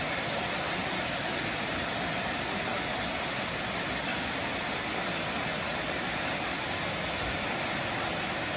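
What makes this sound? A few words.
river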